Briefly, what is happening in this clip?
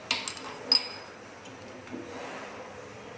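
Manual lever-operated band saw tooth setter being worked: sharp metal clicks and clanks as the lever is pressed to bend the teeth and moved back to advance the blade to the next teeth. About five clanks.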